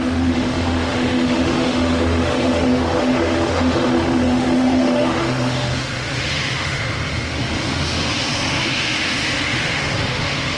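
ATR 72-600 turboprop taxiing past with its two Pratt & Whitney PW127M engines turning the propellers at low power. A steady, multi-toned propeller hum gives way about halfway through to a hissing turbine whine as the aircraft passes and turns away, then fades a little near the end.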